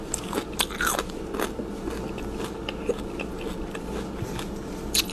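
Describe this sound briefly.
Close-miked crunching and chewing of crisp bamboo shoot pieces: many sharp crackling bites and wet chewing, over a steady low hum.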